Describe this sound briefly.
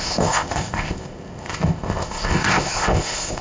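Scattered small sharp clicks and paper rustling as a poke tool is worked under the binding thread in the spine of a hardback book, lifting the stitching out of the pages.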